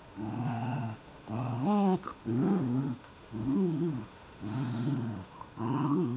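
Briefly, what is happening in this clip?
Dogs growling in play while tugging a toy between them in a game of tug of war.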